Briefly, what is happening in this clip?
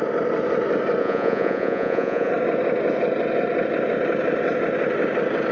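Radio-controlled model trucks and construction machines running steadily.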